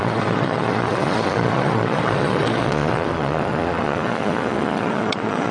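Steady outdoor rushing noise with a faint low engine hum underneath, and one brief high click about five seconds in.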